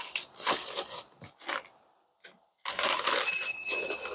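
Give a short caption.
Crumpled kraft packing paper and a plastic bag rustling and crinkling in a cardboard parts box as it is rummaged by hand.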